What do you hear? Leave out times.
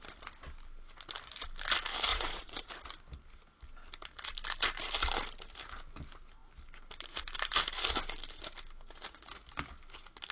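Foil wrappers of Upper Deck hockey card packs being torn open and crinkled by hand, with the cards inside handled and flicked through.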